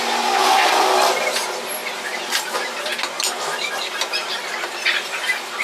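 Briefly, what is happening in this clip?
Metal parts of a motor and cast aluminium gear case being handled and fitted together by hand: scattered clinks and scrapes.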